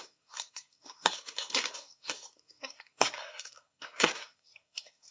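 Plastic mailer package crinkling and rustling in a string of short irregular bursts as gloved hands handle it.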